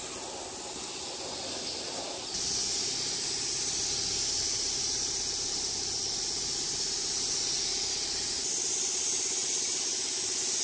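Compressed air and paint hissing steadily from a gravity-feed spray gun as it sprays black paint onto a motorcycle fuel tank, with a steady low hum underneath. The hiss gets louder about two and a half seconds in.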